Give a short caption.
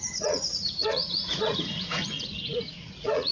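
A dog barking in short, repeated barks, with high, quick chirping calls over them.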